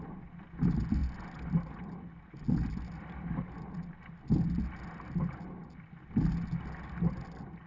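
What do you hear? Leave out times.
Racing double scull under way, heard from the bow deck: water rushing along the hull.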